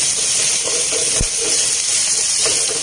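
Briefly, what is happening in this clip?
Sliced onions sizzling in hot oil in a frying pan, with a wooden spatula scraping and stirring them in quick repeated strokes.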